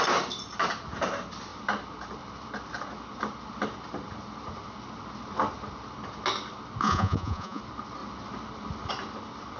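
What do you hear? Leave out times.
Irregular metallic clicks, taps and clinks of a screwdriver and screws as a small control transformer is screwed down inside a steel control cabinet.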